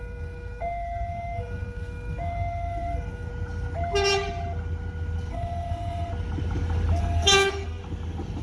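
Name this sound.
crossing alarm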